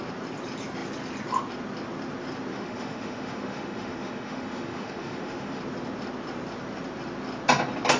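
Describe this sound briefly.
A small amount of water poured from a stainless steel Kuhn Rikon Duromatic braiser pot into a glass measuring cup, faint over a steady background hiss.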